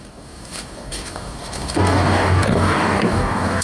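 A few footsteps and knocks as a person climbs out of a car and moves to its rear door, over a steady rushing noise with a low hum that comes in about halfway through.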